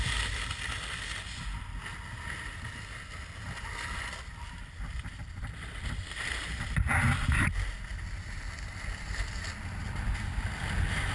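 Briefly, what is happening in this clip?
Snowboard sliding and carving over snow, with wind rushing over a GoPro's microphone held out on a pole.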